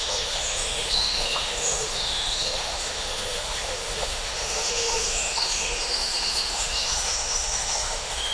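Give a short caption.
Steady rush of stream water over rocks.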